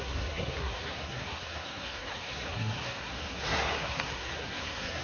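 Water from a fountain pool splashing and trickling steadily, with a brief louder rush of water about three and a half seconds in.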